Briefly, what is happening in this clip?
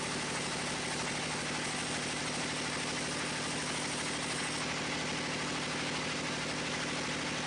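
Band sawmill running steadily: a constant mechanical drone from its drive and blade.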